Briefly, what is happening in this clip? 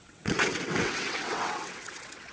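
A person jumping feet-first into a swimming pool with an inflatable ring.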